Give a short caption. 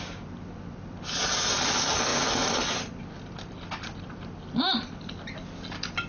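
Three long, steady blows of breath over hot instant noodles held at the lips to cool them, the third the loudest.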